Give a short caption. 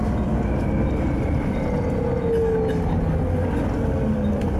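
Volvo B7TL bus's Volvo D7C diesel engine and Voith automatic gearbox heard from inside the passenger saloon while under way, a steady drone with driveline whines gliding up and down in pitch as the bus changes speed.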